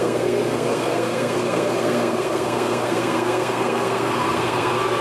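Day laboratory double sigma-arm jacketed mixer running under power on its variable-speed drive: a steady hum from the motor and gear drive turning the mixing blades.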